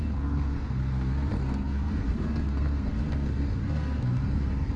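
UTV engine running steadily while the side-by-side drives along the trail, heard from inside the open cab, with faint scattered clicks and rattles.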